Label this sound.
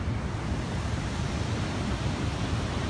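waterfall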